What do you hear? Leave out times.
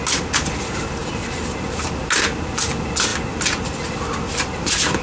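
Tarot cards being shuffled and handled by hand: a string of short, soft card snaps at irregular spacing.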